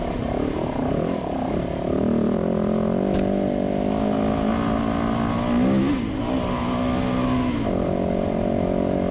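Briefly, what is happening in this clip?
Trail motorcycle engines running along a dirt lane, their pitch rising and falling with the throttle.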